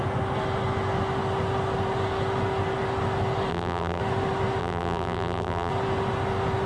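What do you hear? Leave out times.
1978 Indesit L8 front-loading washing machine on its final spin, its top speed of 380 rpm: the motor and drum run with a steady hum and rumble.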